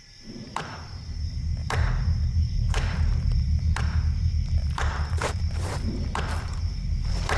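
Tense film score: a low droning bass that comes in about half a second in and slowly builds, with a sharp percussive click about once a second.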